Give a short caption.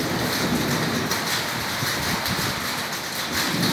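Heavy rain pouring steadily onto a corrugated metal roof and the ground around it, a dense hiss that holds even throughout.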